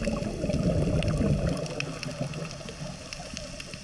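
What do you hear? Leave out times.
Underwater sound picked up by a camera submerged while snorkeling.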